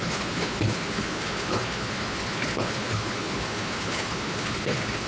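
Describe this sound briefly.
Plastic cowl trim panel below the windshield being pressed into place.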